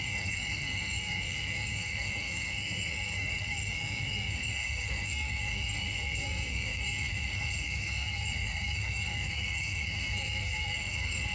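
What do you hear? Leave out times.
Steady insect chorus in the forest: unbroken high buzzing tones with a faint, even ticking above them.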